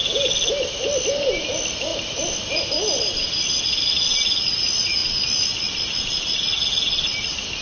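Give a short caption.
An owl hooting.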